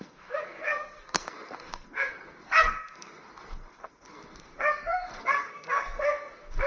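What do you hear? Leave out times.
Hunting hound giving voice on a hare's trail.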